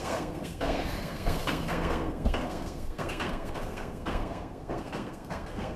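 Irregular rustling and scuffing from a clip-on microphone rubbing against a hoodie as the wearer walks.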